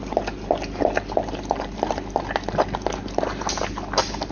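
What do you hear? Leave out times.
Newborn puppies suckling at their mother.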